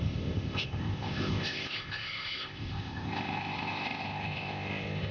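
Street traffic with a steady engine rumble and a vehicle horn honking for about a second, about one and a half seconds in; the sound cuts out briefly near the end.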